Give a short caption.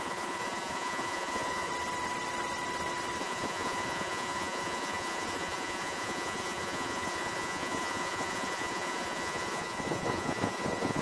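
Steady helicopter noise with a high, even turbine whine over a rushing hiss.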